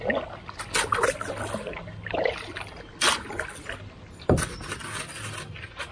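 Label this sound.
water splashing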